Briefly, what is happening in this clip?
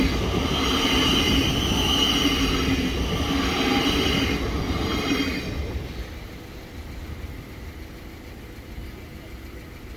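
A third-rail electric multiple-unit train passes over a level crossing.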